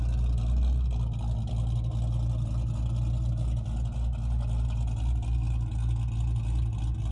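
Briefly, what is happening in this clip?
Fox-body Ford Mustang LX's 5.0 V8 with a 303 cam, idling cold with a lope through an SLP Loudmouth exhaust.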